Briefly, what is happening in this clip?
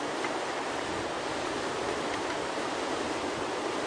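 Steady rush of whitewater pouring through a river hole and breaking over a standing wave.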